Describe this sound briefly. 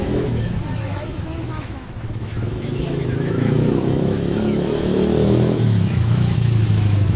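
Busy street noise: a motor vehicle engine running close by, with people's voices around it.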